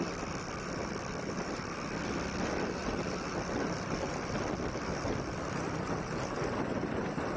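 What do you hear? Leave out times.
Hero Splendor motorcycle's single-cylinder four-stroke engine running steadily while riding, mixed with steady wind noise on the microphone.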